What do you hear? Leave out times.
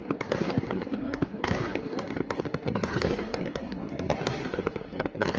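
Many fireworks going off at once: a continuous barrage of overlapping bangs and crackles with no pause.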